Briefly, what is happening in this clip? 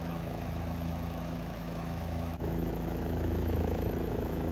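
Helicopter running close by, its main rotor and engine giving a loud, steady drone. The sound shifts abruptly a few times between edited shots.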